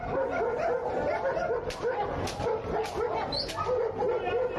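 Puppies yapping over and over in short, high yips, several a second.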